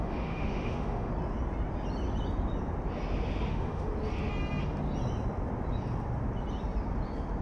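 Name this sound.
bird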